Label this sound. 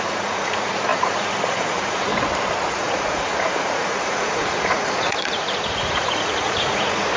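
insects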